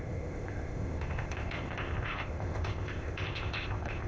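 Computer keyboard typing: irregular keystrokes, sparse at first and coming in quick clusters from about a second in, over a low steady background hum.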